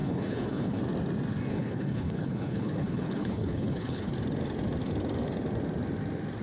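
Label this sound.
motorcycle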